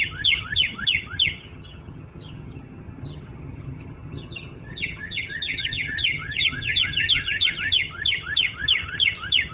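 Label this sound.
songbird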